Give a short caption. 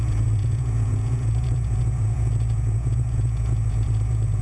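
Big Bear Choppers V-twin chopper running steadily at road speed, heard from a camera mounted on the bike, with heavy wind rumble on the microphone.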